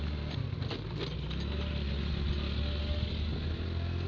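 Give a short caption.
A 50cc GY6 scooter's single-cylinder four-stroke engine running steadily while the scooter is ridden.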